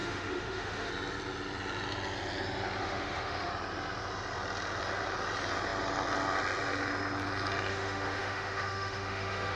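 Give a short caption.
Helicopter hovering with an aerial saw, a string of spinning circular saw blades hanging beneath it, trimming trees along power lines.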